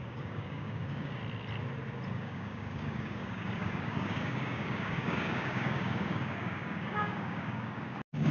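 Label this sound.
traffic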